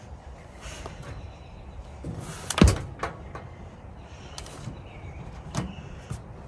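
A few sharp knocks and clicks, the loudest about two and a half seconds in, over a low steady rumble.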